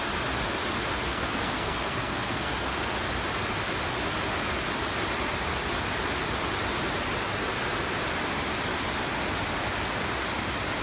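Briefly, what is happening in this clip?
Fast sheet of water rushing up the padded slope of an artificial standing-wave surf ride, a steady loud rush with no breaks.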